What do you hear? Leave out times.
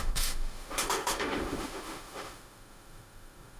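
Irregular rustling, clicks and knocks of paper and a painting board being handled on a desk: a watercolor painting is lifted off and a fresh sheet of watercolor paper is laid down.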